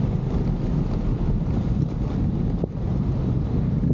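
Steady rush of wind buffeting the microphone while cycling through heavy rain, over a constant hiss of wet road and traffic noise.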